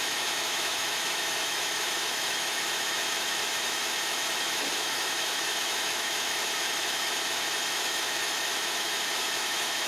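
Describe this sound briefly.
Kubota RTV-X1100C's three-cylinder diesel engine idling steadily at the exhaust, still warming up after a cold start.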